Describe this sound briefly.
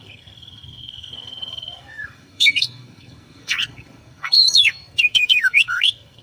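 Oriental magpie-robin singing: bursts of rapid, steeply falling whistled notes alternating with two long, level whistles.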